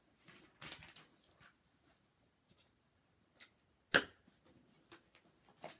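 Paper and plastic dividers rustling and being handled in a zip-up three-ring binder, with scattered clicks. A single sharp click about four seconds in, the loudest sound, as the metal binder rings are snapped.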